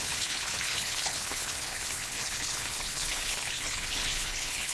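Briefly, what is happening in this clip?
Marinated fish steaks shallow-frying in hot oil in a pan: a steady sizzle with fine crackle.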